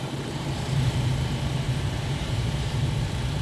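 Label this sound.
race car engine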